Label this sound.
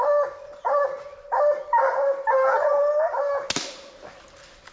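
coonhound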